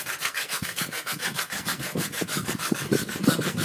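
A small toy scraped rapidly back and forth against a rough concrete sidewalk, about eight strokes a second.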